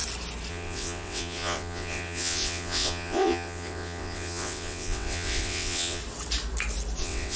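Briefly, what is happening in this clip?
Close-up eating sounds: chewing, lip-smacking and the burrito's paper wrapper rustling, as a string of short clicks and crinkles over a steady low hum.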